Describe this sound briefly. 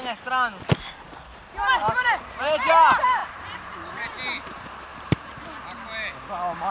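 Young footballers shouting short calls to each other across the pitch, in several groups of high-pitched shouts, with four sharp knocks of the ball being kicked.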